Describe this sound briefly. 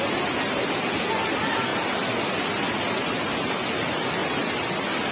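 A rain-swollen mountain stream in flood, its muddy water rushing over and between boulders: a steady, unbroken noise of fast water.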